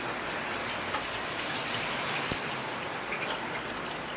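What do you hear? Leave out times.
Heavy rain falling steadily.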